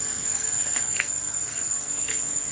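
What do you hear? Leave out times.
Steady high-pitched insect drone, with a few faint calls and scattered soft knocks.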